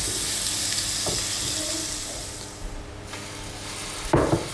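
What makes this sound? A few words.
butter sizzling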